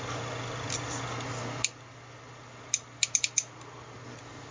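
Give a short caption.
Electric desoldering pump's electromagnet buzzing with a steady low mains hum while the button is held.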